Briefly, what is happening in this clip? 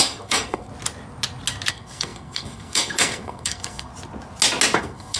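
Clicker torque wrench ratcheting and clicking in short irregular clusters as the cylinder head bolts are tightened down to 62 ft-lb.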